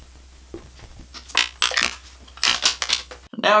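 A few sharp clicks and taps in two quick clusters near the middle, from a clear acrylic stamp block and plastic ink pads being handled, over a low hum that cuts off just before speech starts.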